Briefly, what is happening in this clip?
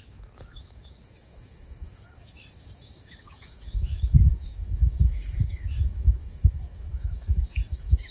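Outdoor ambience.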